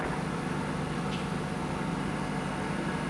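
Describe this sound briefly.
JCB 3DX backhoe loader's diesel engine running steadily under load while the backhoe arm digs into and dumps loose earth. Occasional sharp knocks and clanks from the bucket and linkage working the soil.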